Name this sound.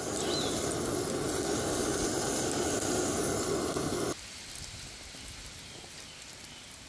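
knife chopping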